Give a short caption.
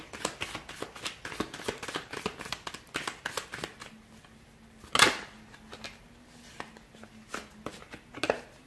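Tarot cards shuffled by hand.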